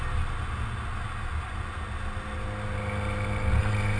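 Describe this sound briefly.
Exhaust of a Mercedes A250 Sport's turbocharged four-cylinder engine, heard beside the tailpipe as the car pulls away.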